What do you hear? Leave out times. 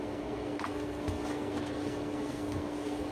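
A few light clicks and handling noises as wire connectors are fitted into a plastic control box, over a steady low electrical hum.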